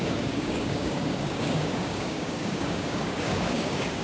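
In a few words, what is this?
ocean waves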